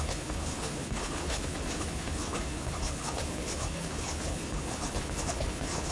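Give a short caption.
Mechanical pencil graphite scratching on sketchbook paper in many short strokes and hatching lines, drawing a chain and shading.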